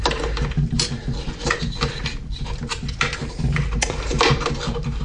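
Irregular small clicks and rattles of plastic parts being handled as the throttle cable and trigger are fitted into the handle housing of a Stihl BG55 leaf blower.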